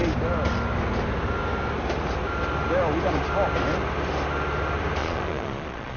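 Construction machine's reversing alarm beeping about once a second over a steady engine rumble, with a few sharp knocks.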